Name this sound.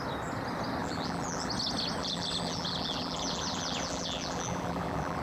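songbird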